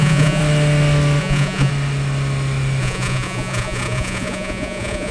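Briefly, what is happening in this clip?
Spec Racer Ford Gen3's four-cylinder engine heard from the cockpit, its note falling steadily as the revs drop from about 5,500 to 3,700 rpm while the car slows through a corner, over wind and tyre noise.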